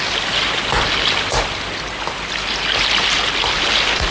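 Footsteps on a hard floor, two steps about a second in and another near the end, over a steady hiss.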